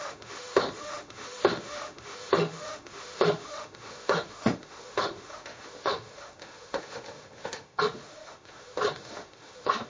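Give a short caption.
Epson Stylus Photo R1900 inkjet printer, converted for direct-to-garment printing, printing a t-shirt.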